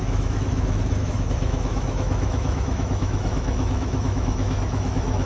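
Steady low engine drone with an even hum and no change in speed, typical of a boat's diesel engine running under the filming position.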